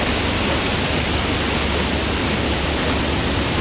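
Steady, even background hiss of outdoor ambience with a low rumble underneath; no distinct sounds stand out.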